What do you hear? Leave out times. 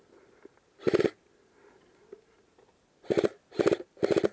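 Footsteps crunching through dry leaf litter and scrub.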